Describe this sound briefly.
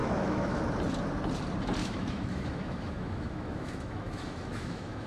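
A diesel train passing close by.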